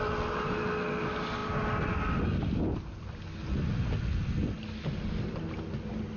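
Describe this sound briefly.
Motorboat engine running steadily with wind on the microphone and water rushing along the hull.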